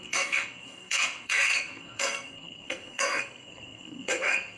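A long steel spoon scraping and clanking against an aluminium pressure cooker and a steel vessel as thick cooked tomato-onion mixture is scooped out, with repeated sharp metal knocks and scrapes at irregular intervals.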